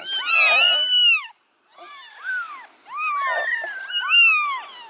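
Newborn kittens mewing: several high, rising-and-falling cries overlapping in groups of about a second, with a short pause about one and a half seconds in.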